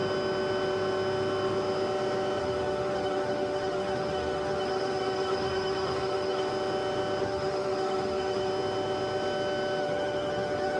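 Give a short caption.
Helicopter in flight heard from inside the cabin: a steady drone of engine and rotor noise with several steady tones on top, unchanging throughout.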